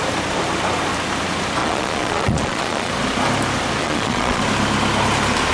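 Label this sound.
rain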